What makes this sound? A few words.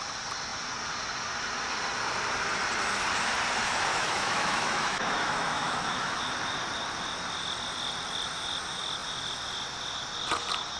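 RC crawler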